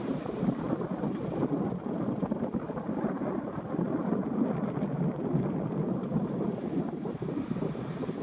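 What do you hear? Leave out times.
Fendt 933 Vario tractor's six-cylinder Deutz diesel running steadily, with wind buffeting the microphone.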